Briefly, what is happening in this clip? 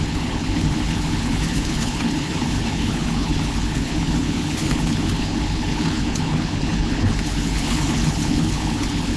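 Meat sizzling on a charcoal yakiniku grill's wire mesh, over a steady low mechanical hum.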